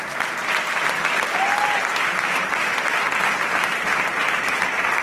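Church congregation applauding steadily, many hands clapping together.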